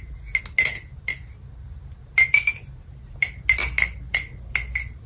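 Aluminium balisong (butterfly knife) being handled and flipped: its handles and pivots give a string of sharp metallic clicks and clinks in small irregular clusters, about fifteen in all.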